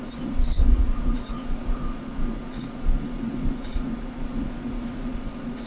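Computer mouse button clicking: about six sharp, irregularly spaced clicks over a faint steady hum.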